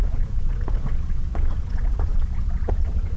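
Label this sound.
footsteps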